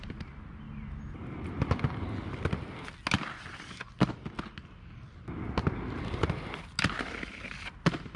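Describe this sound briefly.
Aggressive inline skates rolling over cracked concrete paving, with frequent sharp, irregular clacks from the wheels hitting seams and from landings.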